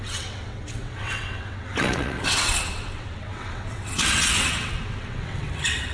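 Steel barbell and bumper plates clanking and thudding as plates are worked on and off the bar: two sharp clanks about two seconds apart, the second the loudest and ringing briefly, with lighter metal clinks around them.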